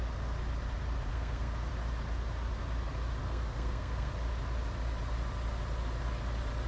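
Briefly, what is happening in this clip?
Semi truck's diesel engine running steadily at low speed while reversing, heard inside the cab as a constant low rumble.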